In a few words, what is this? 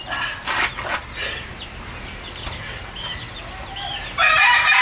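rooster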